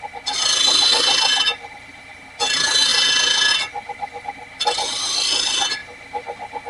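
Edge of a circular steel meat-slicer blade being worked by hand with an abrasive: three scraping strokes of about a second each, two seconds apart, with a fourth starting near the end. Each stroke carries a high ringing tone from the thin blade.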